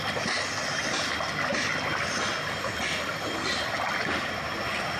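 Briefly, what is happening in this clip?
Swollen river rushing steadily.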